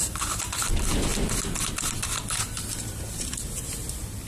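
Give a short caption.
Trigger sprayer head being unscrewed and pulled off a clear plastic spray bottle.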